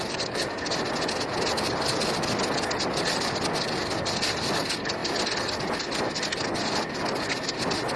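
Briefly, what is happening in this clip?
Electric mountain bike riding a dirt forest trail: a steady rough rushing and crackling of the tyres on the dirt and the shaking, jolted camera.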